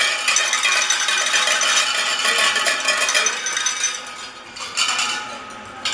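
Spectators shaking handheld noisemakers in a dense, fast rattle, cheering a goal. The rattle fades out about three and a half seconds in, leaving a few light clinks.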